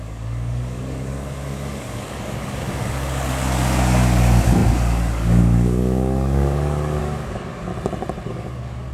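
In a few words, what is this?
car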